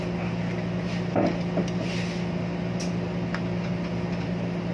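A single sharp knock about one and a half seconds in, then a couple of faint ticks, from small hard parts being handled on a workbench, over a steady low hum.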